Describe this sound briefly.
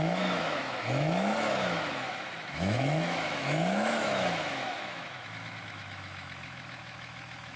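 Straight-piped BMW E34 525tds 2.5-litre turbodiesel straight-six, stationary, revved in quick blips.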